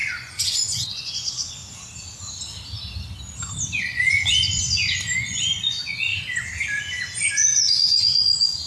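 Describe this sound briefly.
Several wild songbirds chirping and singing over one another, a steady run of short quick calls and trills.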